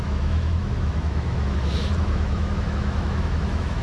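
Truck's diesel engine running steadily at low speed, a low even drone heard from inside the cab while the truck rolls slowly over a snowy yard.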